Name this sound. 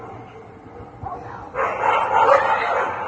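cries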